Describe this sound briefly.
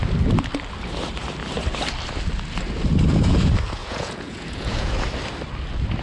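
Wind buffeting the microphone, with rain and the splashing of a small common carp being played in and netted at the bank.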